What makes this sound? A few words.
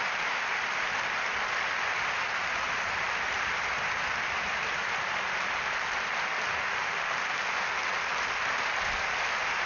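applause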